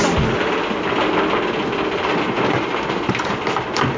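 Hand-cranked mobile library shelving being wound along its rails: a steady mechanical noise with scattered clicks from the crank and gearing.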